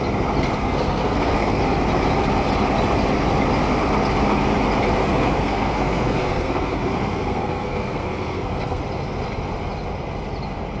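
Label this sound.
diesel locomotive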